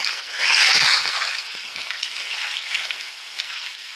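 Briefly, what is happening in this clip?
Shallow hot-spring water flowing through stone-lined pools, a faint steady rush.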